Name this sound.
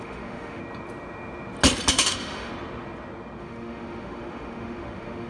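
gym weights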